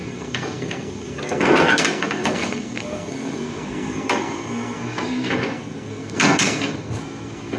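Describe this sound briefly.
Rear doors of an Isuzu Elf's steel cargo box being unlatched and swung open.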